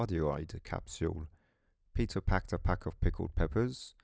Speech > Solo speech
250728 Rode NT5 with pop filter speech test
Subject : Testing 3 microphones in my reverbery room (Sennheiser MKE-600, NT5 cardioid and omni capsule). At night with my house-mate sleeping and maybe a little ill so my voice isn't probably in it's best shape but tada. Date YMD : 2025 July 28 Location : Albi France. Rode NT5 Cardioid with a pop filter infront Weather : Processing : Trimmed and normalised in Audacity. Notes : Speaking in a corner, into a clothes closet (to minimise the reverb by absorbing it with the clothes and shield it from the room via the doors.).
microphone-test, hardware-testing, NT5, Male, pop-filter, voice, NT5-c, gear-testing, Rode, Cardioid, test